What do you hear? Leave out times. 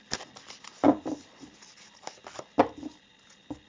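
A deck of oracle cards being shuffled by hand.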